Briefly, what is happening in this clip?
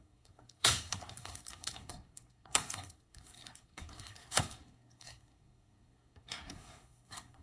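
Scattered clicks, taps and knocks of fingers and plastic pry tools on the plastic and metal parts of a Lenovo IdeaPad Flex 5 laptop as its motherboard is worked free of the chassis, with light crinkling and scratching between them.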